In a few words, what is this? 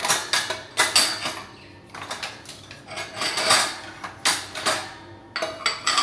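dishes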